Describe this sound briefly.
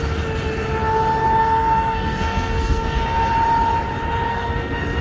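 SBY Aeromarine Titan 40 RC speedboat running flat out across the water, its motor giving a steady high whine.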